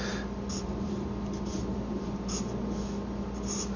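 Felt-tip marker drawing on paper: several short, faint strokes as a line and a box are drawn, over a steady low hum.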